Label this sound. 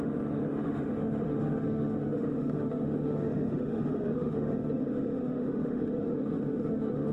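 model aircraft propeller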